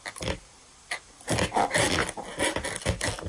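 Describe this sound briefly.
The base of a head-knocker figurine pressed and shifted against an inflated long rubber modelling balloon, the rubber scraping and rubbing in irregular scratchy stretches with short pauses.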